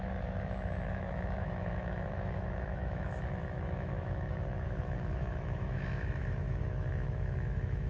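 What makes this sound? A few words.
car engine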